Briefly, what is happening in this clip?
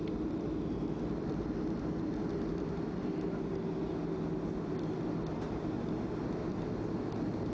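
Steady rumble inside the cabin of a Boeing 737-300 rolling out on the runway after landing, from its engines and wheels.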